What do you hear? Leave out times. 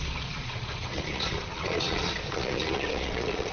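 Tap water running into a metal bowl of raw quail pieces in a steel sink, splashing as a hand rubs and rinses the meat, with a few sharp clinks.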